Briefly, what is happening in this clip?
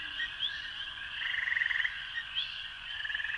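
Frogs calling in a chorus.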